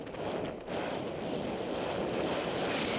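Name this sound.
wind noise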